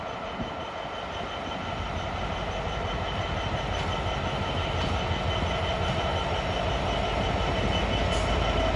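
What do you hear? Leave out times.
GBRf Class 66 diesel-electric locomotive, with its two-stroke V12 engine, running slowly past with a train of loaded sleeper wagons.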